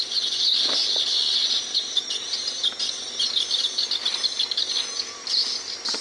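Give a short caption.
Loud, continuous chorus of insects from the riverside forest, a high-pitched, rapidly pulsing din, with a few faint knocks.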